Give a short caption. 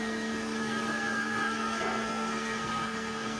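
CNC machining center for transformer insulation parts running: its spindle motors and dust extraction give a steady hum with several high whining tones.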